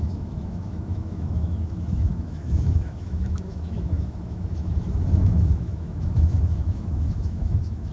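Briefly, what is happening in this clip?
Car driving, heard from inside the cabin: a steady low engine and road rumble.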